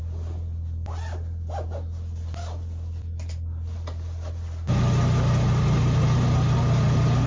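Rustling of padded camouflage coveralls being pulled on, with a few zipper pulls, over a steady low hum. About four and a half seconds in, the sound jumps to a louder, steady idling from a pickup truck's engine running in a garage.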